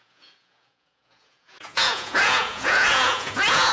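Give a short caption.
Black plastic garbage bag rustling in a run of short bursts as it is gathered and stuffed.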